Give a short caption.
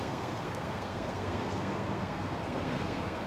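Steady low outdoor rumble with a faint underlying hum and no distinct events.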